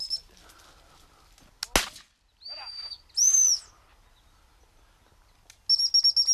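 A single sharp bang about two seconds in, a shotgun shot. Then two short, steady, high blasts on a gundog whistle, and near the end a rapid run of pips on the whistle, as used to call a spaniel in.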